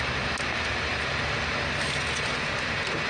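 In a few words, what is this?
cord handling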